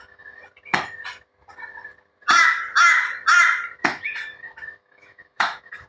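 A crow giving three harsh caws in quick succession about two seconds in, with a few sharp taps before and after.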